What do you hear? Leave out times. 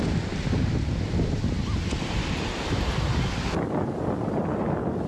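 Surf washing over and around shoreline rocks.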